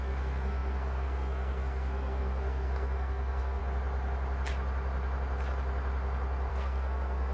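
Fishing boat's engine running with a steady low drone and hum. A few faint ticks of a knife against the wooden cutting board come through about halfway in and near the end.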